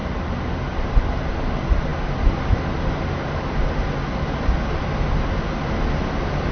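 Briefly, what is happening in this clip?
A round high-velocity fan and three box fans running together on medium speed.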